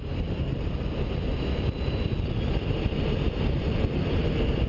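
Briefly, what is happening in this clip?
Motorcycle riding along a road, heard from a camera mounted low on the bike: engine drone mixed with wind and road rush.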